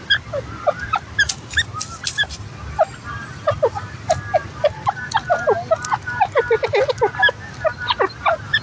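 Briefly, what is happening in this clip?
Grey francolin foraging: a faint, busy patter of short soft chirps and clicks as it pecks at the soil.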